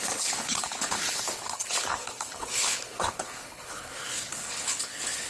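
Irregular knocks and clicks of handling noise as equipment and camera are moved about on a workbench.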